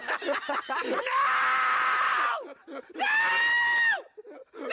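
A man screaming: a long scream of over a second begins about a second in, a second, higher-pitched scream follows about three seconds in, and a third starts near the end. Quick excited talk comes before the first scream.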